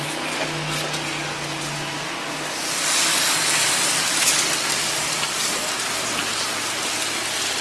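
Food sizzling in hot oil, the hiss growing louder about two and a half seconds in.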